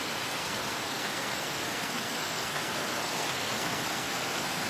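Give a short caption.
Steady heavy rain falling on trees, leaves and wet ground, a continuous hiss.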